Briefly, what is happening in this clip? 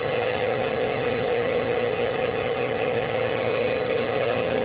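Laboratory homogenizer running steadily at 60% speed in a Karl Fischer titration cell, a constant motor whine as its shaft shreds a piece of gummy candy in the methanol–formamide solvent so that the water is released for titration.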